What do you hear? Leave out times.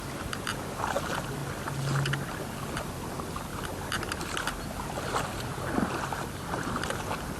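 Kayak moving over water: small splashes and water sounds against the hull, with scattered short strokes over a faint, steady low hum.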